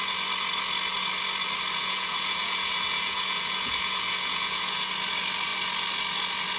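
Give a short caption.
Potter's wheel driven by an electric motor, running at a steady speed: an even hum with several steady high tones above it, unchanging throughout.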